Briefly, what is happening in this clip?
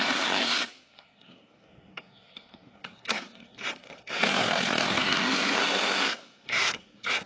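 Power drill running in repeated spurts as bolts are driven to fasten a wooden wheel onto an ATV hub.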